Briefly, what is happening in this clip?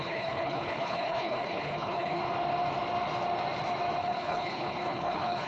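Delhi Metro Magenta Line train running at speed, heard from inside the carriage: a steady running noise with a steady whine, unchanging throughout.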